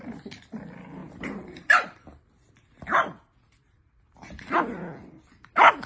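Six-week-old French bulldog puppies play-fighting, growling and giving several short, sharp barks, the loudest about one and a half, three, and five and a half seconds in.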